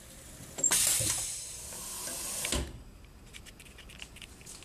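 MPS TF-100 thick-film screen printer running a flood print cycle: a sudden hiss of air about a second in, a steady mechanical running noise as the print head travels, and a clunk near three seconds, followed by faint ticking.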